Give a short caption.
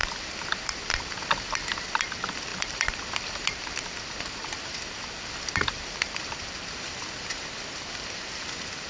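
Raindrops tapping on a window pane in irregular, scattered ticks over a faint steady hiss.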